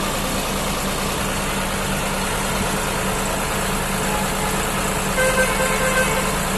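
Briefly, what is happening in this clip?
John Deere 5210 tractor's three-cylinder diesel engine idling steadily.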